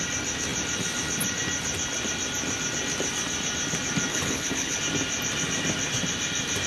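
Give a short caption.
Märklin H0 model freight train running on its track: a steady high-pitched whine over a rolling rattle of the wagon wheels, with the BR 194 locomotive's ESU sound module.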